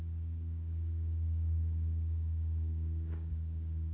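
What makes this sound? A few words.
hum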